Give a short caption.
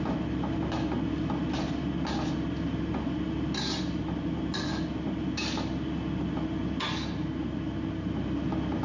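Metal spatula clanking and scraping against a wok as noodles are stir-fried.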